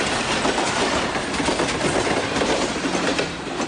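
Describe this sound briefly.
Express passenger train's coaches passing close at speed.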